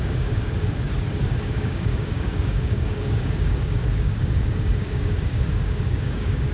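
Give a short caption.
Steady low rumble of a Boeing C-17 Globemaster's four Pratt & Whitney F117 turbofans and rushing air, heard inside the flight deck on final approach.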